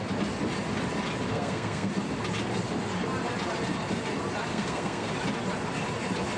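Interior running noise of a DR class 171 'Ferkeltaxe' diesel railbus under way, with its wheels clicking irregularly over rail joints. The track is the poorly kept track of a run-down branch line.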